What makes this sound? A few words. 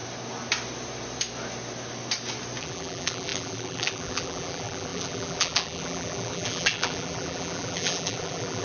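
tongs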